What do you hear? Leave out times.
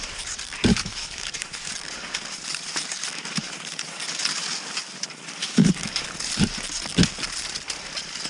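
Cross-country skis and poles on snow.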